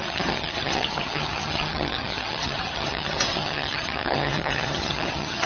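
Papdi deep-frying in hot oil in a steel kadhai: a steady fine sizzling crackle. Twice near the middle there is a sharp light click as the wire spatula touches the pan.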